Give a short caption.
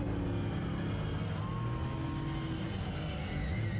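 A car doing a burnout: its engine revs up and down over and over at high revs while the spinning tires squeal.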